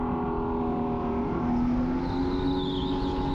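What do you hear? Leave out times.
Electric go-kart motor whining, its pitch rising and falling with speed through the corners, with tyres squealing in several of the turns.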